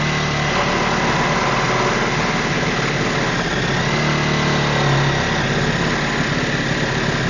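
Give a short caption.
DeWalt 12V Xtreme brushless reciprocating hacksaw (DCS312) running steadily with its metal blade sawing through 1-inch black steel pipe clamped in a vise. There is a steady high whine over the rasp of the blade.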